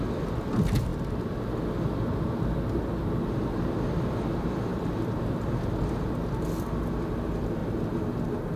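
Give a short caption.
Car road noise heard from inside the cabin while driving: a steady low rumble of tyres and engine.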